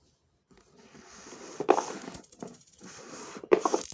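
Hands handling a homemade cardboard box, with rustling and scraping. There are sharp clicks and a quick rattle about two seconds in, and a couple of louder knocks near the end.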